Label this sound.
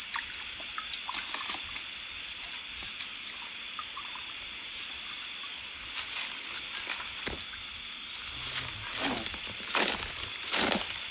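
insect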